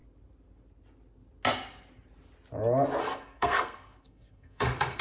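A serving scooper scraping and knocking against a metal frying pan as pork mince is scooped out of it. There is a sharp clank about one and a half seconds in, then two scraping strokes, then a quick run of clinks near the end.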